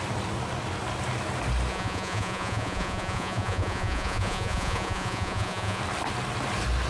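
Chicken and pork with ginger sizzling steadily in a nonstick frying pan while being stirred with wooden utensils, with a few sharp clicks of wood against the pan, the loudest about six seconds in.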